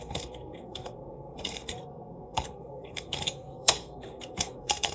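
Computer keyboard typing: an irregular run of quick keystroke clicks, a few struck harder than the rest.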